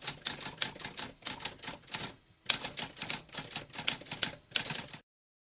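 Typewriter typing: a quick run of sharp key strikes, several a second, with a short pause about halfway through, stopping suddenly a little over five seconds in.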